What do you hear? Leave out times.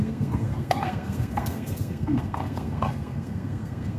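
Indistinct voices of people talking at a distance over a low outdoor street rumble, with a few short knocks.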